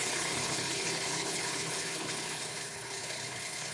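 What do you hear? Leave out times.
Microcosm M1 double-acting marine model steam engine running fast with its throttle wide open on about 10 pounds of steam pressure: a steady mechanical running sound with a hiss of steam.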